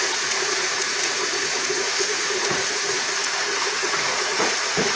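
Onions and curry powder frying in oil in a non-stick pan: a steady, quiet sizzle with a few faint clicks.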